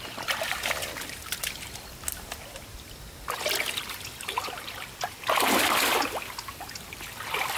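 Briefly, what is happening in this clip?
Muddy pond water splashing and trickling in irregular bursts.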